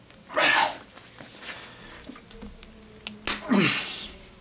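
Nylon webbing sewn to Cordura yanked hard by hand twice, about three seconds apart: two short, noisy strains, the second preceded by a sharp snap. The bar-tack stitching holds.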